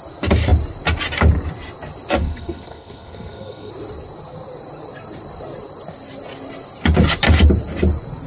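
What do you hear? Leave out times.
Insects trilling in a steady high drone.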